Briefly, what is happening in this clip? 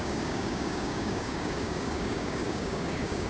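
Rushing water of a river's chutes, its waterfalls and rapids, heard as a steady rush.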